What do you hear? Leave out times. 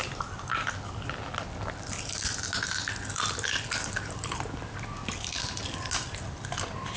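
Crack-Ups popping candy crackling in the mouth as it dissolves: many sharp little pops at an irregular rate. The pops come from pressurised carbon dioxide bubbles bursting as the candy melts.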